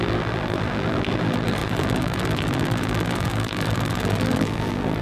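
Steady street background noise with a few sharp clicks, about one a second.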